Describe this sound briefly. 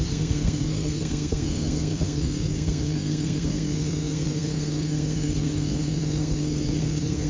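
Cold gas rushing out of a small fitting on a frosted stainless cryostat tube: a loud hiss with a steady low hooting tone.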